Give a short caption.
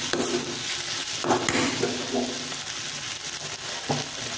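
Baby corn and capsicum stir-frying in a kadai: a steady sizzle, broken by repeated scrapes and taps of a perforated steel ladle against the pan as it is stirred.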